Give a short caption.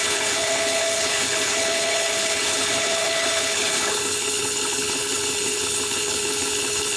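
Reefbot automatic reef-aquarium water tester's small motors running with a steady electric whine.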